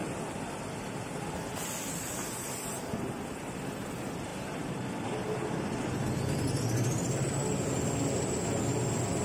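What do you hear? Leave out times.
Toilet paper and kitchen towel converting line running: a steady mechanical whir and hum of motors and rollers.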